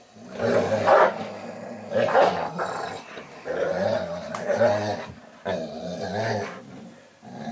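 Two dogs growling in play while tugging on a rubber toy: a series of growls with short gaps, the loudest about one and two seconds in. This is playful tug-of-war growling, not a fight.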